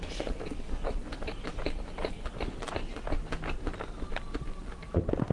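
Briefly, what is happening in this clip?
Close-miked eating of soft cream cake: wet chewing, smacking lips and mouth clicks, coming irregularly, with occasional clicks of a metal utensil scooping the cake.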